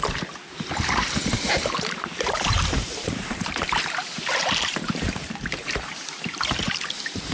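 Inflatable boat being rowed: water splashing with each oar stroke, and small knocks from the oars, strokes coming every second or two.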